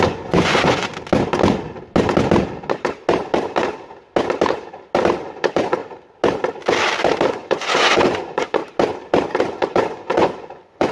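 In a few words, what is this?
fireworks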